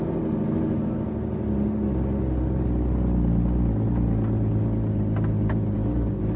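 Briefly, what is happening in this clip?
International 9300 truck's diesel engine running steadily.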